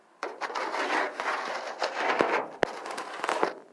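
Pet rats scrabbling through wood-shaving and shredded-paper bedding: a dry, crackling rustle in uneven bursts, starting about half a second in, with two sharp clicks a little past halfway.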